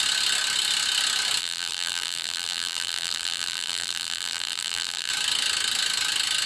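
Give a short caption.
Novatec NT-D362-SB rear hub freewheeling, its freehub pawls clicking over the ratchet as a dense, continuous, high-pitched buzz while the wheel spins and the cassette is held still. It grows slightly quieter as the wheel slows.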